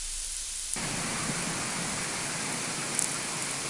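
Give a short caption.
Wind buffeting an outdoor microphone in gusts.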